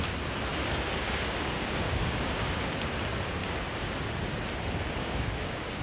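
Ocean surf washing up the beach, a steady rushing hiss, with wind rumbling on the microphone.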